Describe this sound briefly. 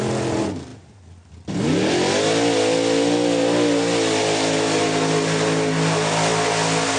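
Big-engined mud-bog 4x4 trucks running hard at high revs as they churn through a mud pit. The sound comes in separate runs split by short gaps, and after each gap the engine pitch climbs steeply before holding high.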